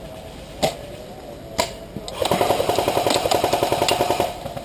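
Airsoft guns firing: two single sharp shots about a second apart, then a rapid full-auto burst lasting about two seconds that stops abruptly.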